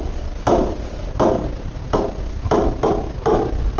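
Pen knocking against the surface of an interactive display board as letters are written by hand, one sharp tap about every three-quarters of a second, roughly one per letter.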